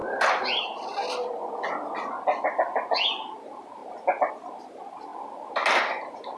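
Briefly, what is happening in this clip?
Chickens clucking and calling in short, scattered notes.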